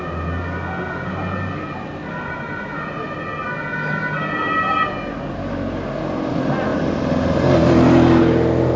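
Siren sounding in steady tones that step up and down in pitch for about five seconds, then a motor vehicle passing close, loudest about seven and a half seconds in.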